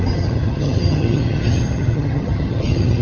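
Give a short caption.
A Florida East Coast Railway intermodal freight train's double-stack well cars rolling past at close range: a loud, steady rumble of steel wheels on rail.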